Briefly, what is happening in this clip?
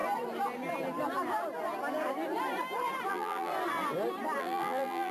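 Crowd chatter: many people talking over one another at once, steady throughout.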